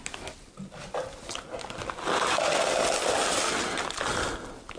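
Crushed potato chips poured from a crinkly plastic chip bag into a plastic tub: a few soft crinkles of the bag, then about two seconds in a dense rattling hiss of crumbs sliding out that lasts about two seconds and tapers off.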